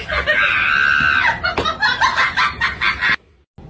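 A person's high-pitched scream lasting about a second, followed by excited laughing and chatter that cuts off suddenly near the end.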